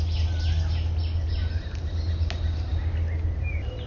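Forest ambience with birds calling: a run of quick, repeated falling chirps and a few short whistled notes over a steady low hum. A single sharp click stands out about two and a half seconds in.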